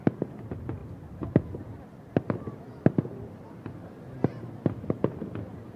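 Aerial fireworks shells bursting about a kilometre away: a rapid, irregular series of sharp bangs, over a dozen in a few seconds.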